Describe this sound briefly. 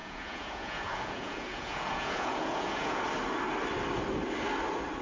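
Jet engines of an Airbus A320 airliner running at high power as it rolls along the runway.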